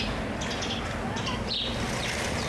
Chastre, Belgique - Sparrows
Sparrows fights in the very quiet village of Villeroux, and the village gentle ambiance a summer evening.
Chastre, Belgium, 14 August 2016